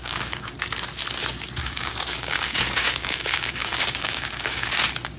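Small zip-top plastic bags of diamond painting drills crinkling irregularly as they are handled and sorted, stopping just before the end.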